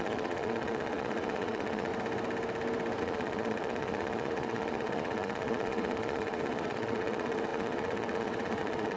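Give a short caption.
Movie projector running steadily: an even mechanical whir and clatter with a constant hum, with no soundtrack on the silent home-movie film.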